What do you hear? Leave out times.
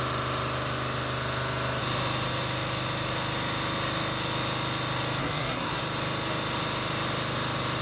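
Steady mechanical hum of a paint-spraying rig running while a hose-fed spray gun coats a metal garbage container.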